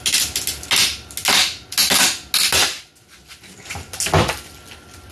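Chain snap cutter worked around a small Keokuk geode: the chain links and handle click and knock several times as it is tightened, then a single loud crack about four seconds in as the geode splits. The geode is solid rather than hollow.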